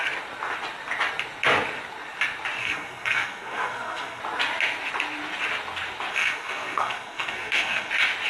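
Knife cutting chilled sablé dough logs on a stainless-steel tray: irregular soft clicks and scrapes as the blade meets the tray, with one sharper knock about one and a half seconds in and a quicker run of clicks near the end.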